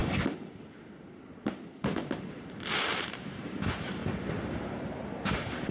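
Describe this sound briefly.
Aerial fireworks shells launching and bursting.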